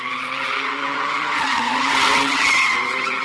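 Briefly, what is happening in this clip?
A sedan doing donuts on asphalt.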